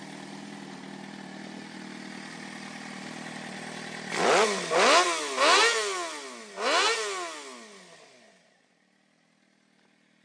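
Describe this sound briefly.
Motorcycle engines in several short clips. First a multi-cylinder bike engine revs.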